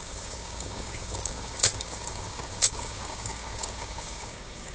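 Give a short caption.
Aluminium pot of carabao skin boiling in broth, a steady bubbling sizzle with a few sharp pops and crackles.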